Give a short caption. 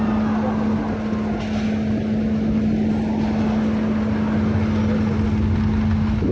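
Shafer Queen tour boat's engine running with a steady hum and low rumble, with wind on the microphone.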